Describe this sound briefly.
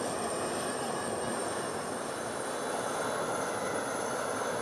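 Jet aircraft engines running: a steady rush with thin high-pitched whines on top.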